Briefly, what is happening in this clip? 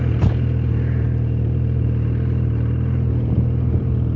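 Snowmobile engine idling steadily.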